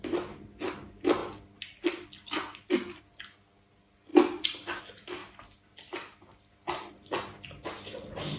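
Close-up chewing of spicy cucumber salad and raw vegetables: a run of short wet crunches, roughly two a second, with a short pause about three and a half seconds in.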